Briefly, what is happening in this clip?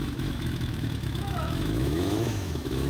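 Open-exhaust Yamaha YZF750R four-cylinder race bike engines blipped repeatedly, the revs rising and falling. After a brief break, a Honda VTR1000 SP-1's V-twin settles into a steady idle.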